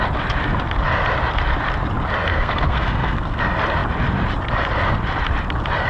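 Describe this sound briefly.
A mountain bike rolling fast over a loose dirt and gravel trail, with wind rushing over the handlebar camera's microphone. Small clicks and rattles from stones and the bike run through it.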